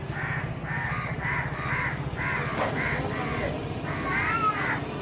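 Crows cawing in a rapid series of short harsh calls, about two a second, with a longer, louder caw near the end.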